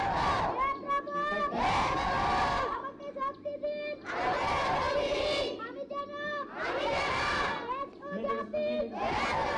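A large group of schoolchildren chanting an oath together in unison, line by line. Loud group phrases come about every two and a half seconds, with a single voice between them, as the children repeat each line after a leader.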